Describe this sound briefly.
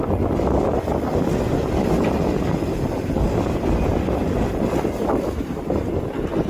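Heavy diesel earthmoving machinery running with a steady rumble, wind buffeting the microphone.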